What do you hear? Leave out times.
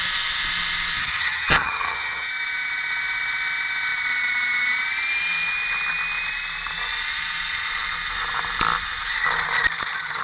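RC model helicopter's motor and rotor running, heard from on board the model as a high, steady whine.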